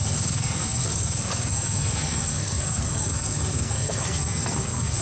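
Steady high-pitched insect drone over a low rumble of outdoor background noise, with a few faint clicks in the second half.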